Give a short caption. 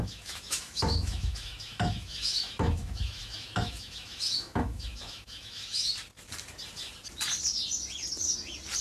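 Small birds chirping and twittering throughout, with scattered sharp clicks and knocks of metal machine parts being handled.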